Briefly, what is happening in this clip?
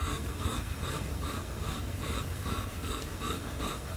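Newborn kittens suckling at the mother cat.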